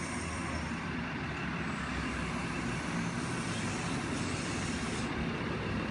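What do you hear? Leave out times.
Endeavour diesel railcar set running along the platform, its diesel engines running steadily.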